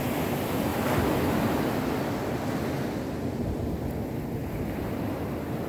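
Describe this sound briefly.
Small waves breaking and washing up a sandy beach.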